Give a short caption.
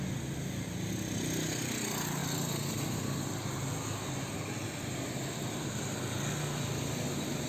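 Road traffic.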